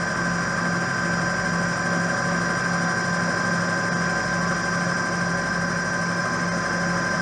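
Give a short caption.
Cue lathe motor running steadily, a constant hum with high whining tones, as a wooden block wrapped in 400-grit sandpaper is held against the spinning ferrule and tip to sand them level with the shaft.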